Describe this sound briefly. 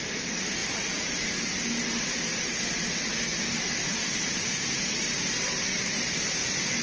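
Steady rolling rumble and rush of a passenger train's coaches moving past close by, with no break or change.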